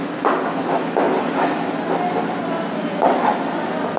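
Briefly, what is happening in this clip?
Chalk writing on a blackboard: quick runs of sharp taps and short scrapes as letters are formed, with brief pauses between words, over a faint steady low hum.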